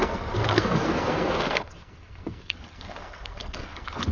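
A plastic sea kayak's hull grinding up onto a sandy beach strewn with broken shells, a grainy scraping rush for about two seconds that stops suddenly. After it come quieter scattered clicks and crunches on the shells.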